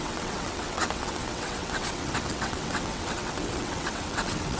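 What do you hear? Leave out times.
Fountain pen with a metal nib writing small handwriting on paper: light scratching strokes with scattered small ticks as the nib lifts and lands, over a faint steady hiss.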